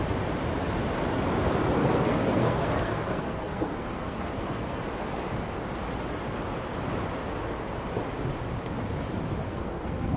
鳳坑漁港, Xinfeng Township - Seawater high tide time
Seawater high tide time, Small pier, The sea is slowly rising tide
Zoom H2n MS+XY